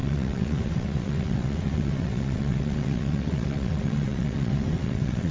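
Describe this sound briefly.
Steady low rumble of air conditioning blowing, even in level and pitch with a faint hiss above it.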